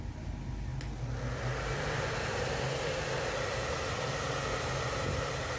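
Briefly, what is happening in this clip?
Hair dryer running through a series test bulb as it is checked after a heating-element repair: its motor and fan hum steadily.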